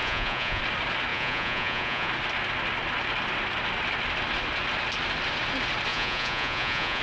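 Steady background hiss with a few faint clicks.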